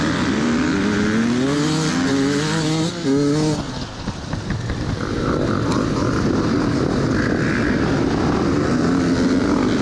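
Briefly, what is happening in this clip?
Off-road dirt bike engines at full throttle: the near bike's engine revs up and climbs in pitch through the gears in several runs, with other motorcycles running around it.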